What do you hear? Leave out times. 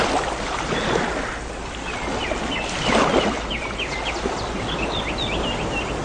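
Background ambience.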